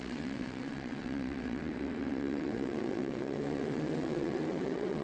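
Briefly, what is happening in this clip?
Vintage metro train pulling out of a station.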